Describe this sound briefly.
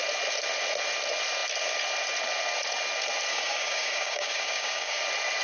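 Small plastic parts-organizer drawers being pulled and pushed and small jewelry pieces handled: scattered light clicks.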